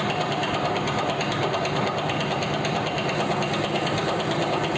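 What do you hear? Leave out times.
Metal lathe running, a steady mechanical hum and rattle, set up for cutting a thread.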